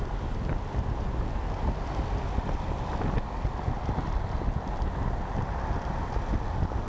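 Steady low rumble of wind buffeting the microphone, mixed with the road noise of a car driving over cobblestones.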